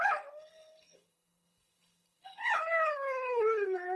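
A dog howling, set off by its owner's recorded voice coming from a speaker: a short howl at the start, then after a pause of a second or so a longer howl that slides steadily down in pitch.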